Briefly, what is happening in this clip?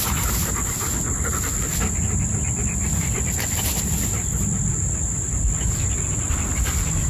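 Two German shepherds panting hard as they tug on a rope ball toy between them.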